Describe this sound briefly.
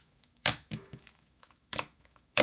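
White slime with foam beads being poked, stretched and folded by hand, giving sharp, irregularly spaced clicks and pops.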